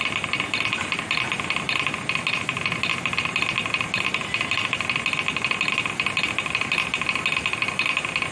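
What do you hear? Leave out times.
Wooden pecking-chickens toy in use: the carved birds' heads tap rapidly against the wooden board as the weighted ball swings round, a fast, steady clatter of wood on wood.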